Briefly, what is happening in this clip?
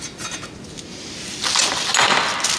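Cordless drill boring into a solar panel's aluminum frame in two short runs.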